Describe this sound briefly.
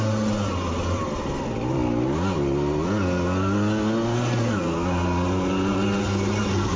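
Old two-stroke moped engine running hard at high revs under the rider.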